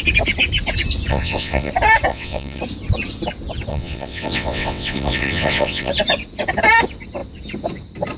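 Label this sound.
chicken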